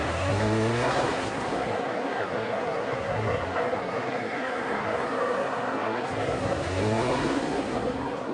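Off-road SUV engine revving up about three times as it tries to pull out of a muddy rut, over a steady engine hum.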